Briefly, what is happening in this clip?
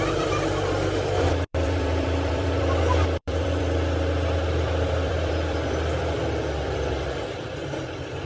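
An engine runs steadily with a low drone amid workshop noise, with faint voices in the background. The drone changes abruptly at cuts.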